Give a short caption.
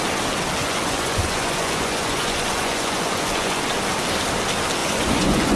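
Steady rain hiss with two rolls of thunder.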